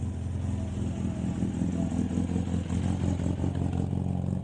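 Engine of a small open-top sports car running at a low, steady speed, with an even, pulsing exhaust note. It cuts in abruptly and cuts off abruptly.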